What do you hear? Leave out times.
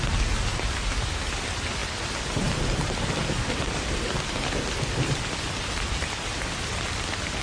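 Steady rain falling on grass and fields, with deep rolls of thunder swelling and fading several times.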